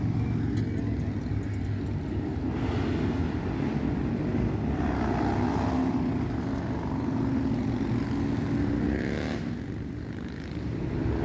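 A procession of motorcycles riding past one after another, with other road vehicles among them. Their engines make a continuous loud rumble that swells as bikes go by, with a couple of rising engine notes near the end.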